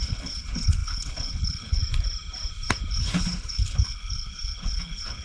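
Crickets chirping in a steady, evenly pulsed high trill of about five pulses a second, with other insects holding fainter steady tones underneath. Low soft bumps come and go, and there is a single sharp click about three seconds in.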